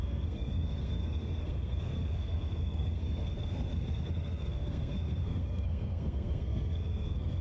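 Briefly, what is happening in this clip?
Coach bus driving at highway speed, heard inside the cab: a loud, steady low drone of engine and road noise.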